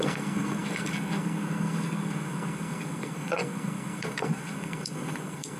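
Sharp plastic clicks and taps as an ignition coil pack and its connector are handled on top of a four-cylinder engine, mostly in the second half, over a steady low hum.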